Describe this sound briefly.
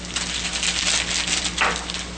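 Crinkling and rustling of the sterile paper wrapping of a Foley catheter kit as the sterile glove packet is handled.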